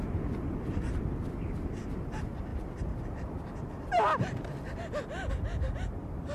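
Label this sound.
breathing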